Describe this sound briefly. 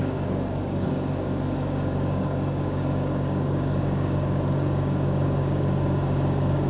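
Steady hum and hiss of a lampworking bench: a propane-oxygen torch flame burning while an oxygen concentrator runs.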